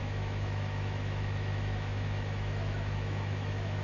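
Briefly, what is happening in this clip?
Steady low hum of electrical bench equipment.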